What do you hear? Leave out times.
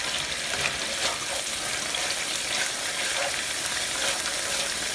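Tomato paste sizzling in hot oil in a pan while a wooden spoon stirs and scrapes it, with a few light knocks of the spoon.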